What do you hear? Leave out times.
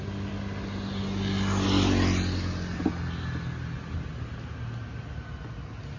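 A motor vehicle passing on the road.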